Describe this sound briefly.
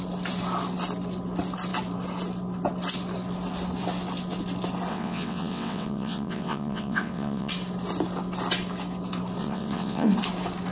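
Close-up eating sounds: scattered chewing, small crunches and cracks of king crab shell and wet mouth sounds over a steady low hum.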